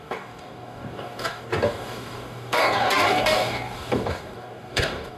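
Oven door opening and a metal tart pan set onto the wire oven rack. A few light clicks and knocks, then a cluster of metal rattles about two and a half seconds in, and one sharp knock near the end.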